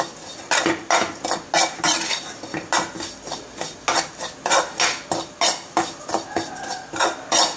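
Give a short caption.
Metal spatula scraping and clinking against a steel wok while ground chili flakes in oil are stirred together with seasoning powder.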